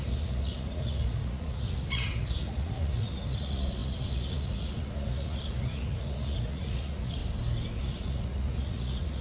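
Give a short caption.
Ambient sound bed: a steady low hum throughout.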